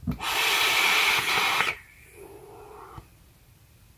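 A drag on a box-mod vape: a steady hissing inhale through the atomizer lasting about a second and a half, then a softer, shorter exhale of vapour about a second later.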